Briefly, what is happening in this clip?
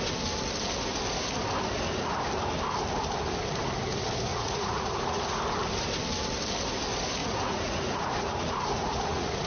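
Steady rain-like rush of falling water, a soft even hiss.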